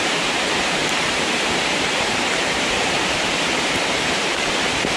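Heavy rain falling steadily on a pond, an even hiss of drops on the water, with a few faint ticks.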